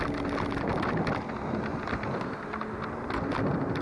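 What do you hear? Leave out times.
Superpedestrian electric scooter riding along a tarmac path: steady rumble and rattle, with wind buffeting the microphone and several sharp knocks as it goes over bumps.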